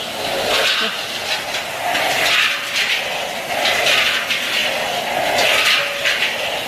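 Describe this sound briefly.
Peanuts tumbling and sliding around the inside of a rotating stainless-steel spiral-type mixing drum as they are coated with ladled liquid flavoring.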